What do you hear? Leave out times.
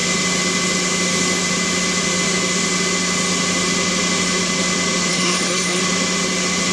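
Small CNC lathe spindle running steadily, a whine with a hiss, while 1600-grit wet-or-dry abrasive paper is held against the spinning ash workpiece.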